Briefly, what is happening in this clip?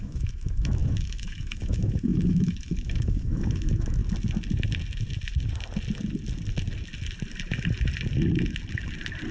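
Underwater sound through a camera's waterproof housing: a muffled, uneven low rumble and sloshing of water moving past it, with scattered faint crackling.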